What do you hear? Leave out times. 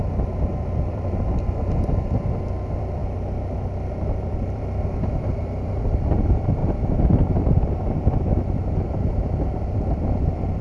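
ATV engine running at a steady cruising speed, with a low hum and a faint steady whine over it, mixed with the rumble of tyres on a gravel road.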